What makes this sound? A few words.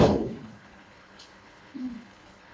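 thump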